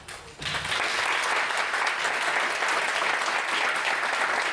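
Audience applause, breaking out about half a second in and holding steady.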